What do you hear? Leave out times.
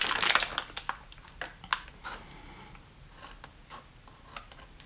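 Packaging crinkling and rustling as it is handled by hand during an unboxing. It comes in two spells of dense crackling, with a short lull between them.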